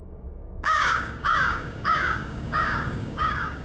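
A crow cawing six times, about two caws a second, starting just under a second in; each caw falls in pitch and the series fades slightly.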